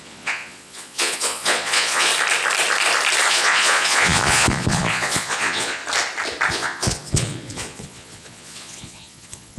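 Audience applauding, starting about a second in, swelling, and dying away by about eight seconds, with a few dull low thumps mixed in.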